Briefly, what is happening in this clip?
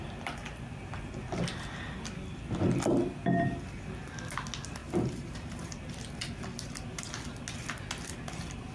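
Homemade slime being handled: a silicone spatula clicking against a glass bowl and the slime squished and pulled by hand.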